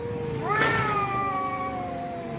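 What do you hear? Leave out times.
Two cats yowling at each other in a territorial standoff.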